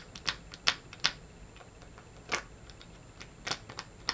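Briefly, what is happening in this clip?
Close-miked tapping on the buckled straps of a pair of chunky clog heels: about a dozen sharp taps, irregularly spaced.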